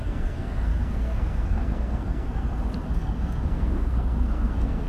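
Steady city street noise with a heavy low rumble and no single event standing out.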